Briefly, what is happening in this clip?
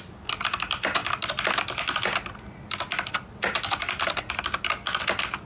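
Typing on an Akko 3087 tenkeyless mechanical keyboard with Akko pink linear switches: quick bursts of keystroke clacks separated by short pauses.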